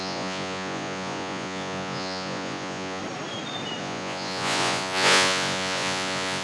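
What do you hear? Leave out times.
Tree-canopy ambience.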